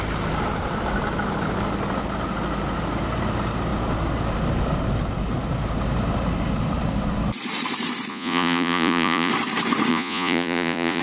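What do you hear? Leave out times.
Tractor-driven pumpkin seed harvester running, with its engine and machinery heard steadily.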